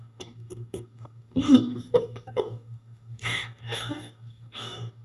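A woman giggling softly while eating noodles with her hand, with small wet clicks of chewing and mouth sounds. A steady low hum runs underneath.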